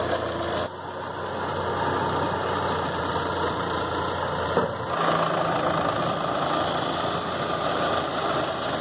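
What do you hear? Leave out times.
Diesel tractor engine running steadily under load while it drives a tractor-mounted round baler picking up paddy straw, a dense mechanical din.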